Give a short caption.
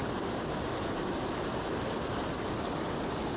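Swift river water rushing steadily over rocks and a small cascade.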